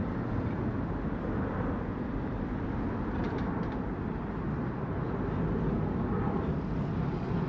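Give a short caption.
Road traffic on a city street: cars passing with a steady rumble of engines and tyres.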